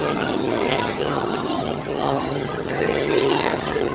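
Indistinct chatter of several people's voices, a steady background babble with no clear words.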